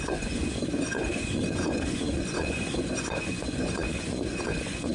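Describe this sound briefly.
Basalt stone hand mill (quern) turned steadily by its wooden handle: the upper millstone grinds on the lower one with a continuous gritty rumble and many small crackles as grain is ground to meal.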